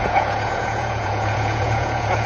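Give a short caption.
Compact tractor's diesel engine running steadily as its front loader bucket pushes dirt.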